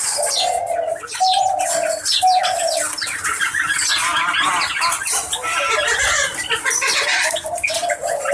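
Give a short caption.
Caged birds calling: a steady run of short chirps and calls from several birds, one after another.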